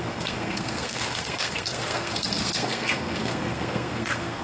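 Crispy pata's deep-fried pork skin crackling as it is torn apart by hand: a dense run of fine crackles, with a few sharp snaps.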